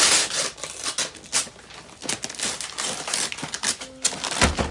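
Christmas wrapping paper being ripped and crinkled by hand in quick, irregular tears. A dull thump comes near the end.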